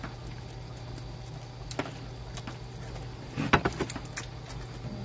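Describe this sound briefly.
Charcoal fire crackling with scattered small clicks over a steady low hum.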